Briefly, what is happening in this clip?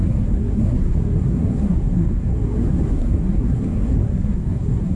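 Inside the cabin of an Airbus A320 rolling on the ground before takeoff: a steady low rumble of the jet engines and the moving airframe, with a faint steady high whine.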